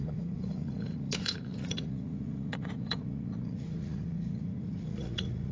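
Small cobble stones clicking against each other and the flagstone as they are set by hand, a few sharp clinks, the loudest a quick pair about a second in. A steady low hum runs underneath.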